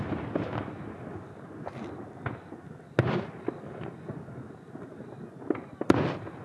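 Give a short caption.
Fireworks display: aerial shells bursting in a string of booms.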